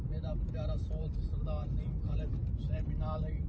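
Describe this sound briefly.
Steady low road and engine rumble inside a car's cabin, with a man talking over it in short phrases.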